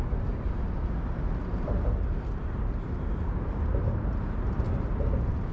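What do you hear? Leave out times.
Steady low rumble of traffic on the Manhattan Bridge, mixed with wind buffeting the microphone on the open bridge walkway.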